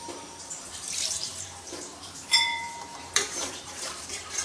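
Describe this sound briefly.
Wooden spatula stirring a thick curry in a metal pot, knocking and scraping against the pot.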